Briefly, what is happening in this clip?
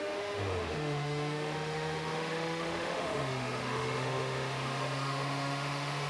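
2021 VW Golf GTI Mk8's stock 2.0-litre turbocharged four-cylinder on a chassis dyno. Its note falls as it slows from a run.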